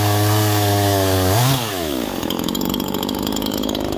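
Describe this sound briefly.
Neo-Tec NH843 two-stroke chainsaw cutting through logs at full throttle.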